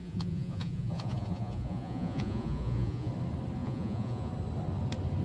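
Low, steady engine-like rumble from a radio-controlled model fireboat, slowly getting louder, with a few sharp ticks.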